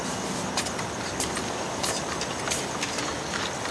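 Steady background noise with a faint low hum that fades after about a second, and a few faint clicks roughly two-thirds of a second apart.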